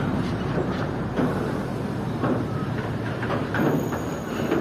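Heavy diesel truck pulling a loaded flatbed trailer, its engine running steadily under loud rattling and irregular clanking knocks from the trailer.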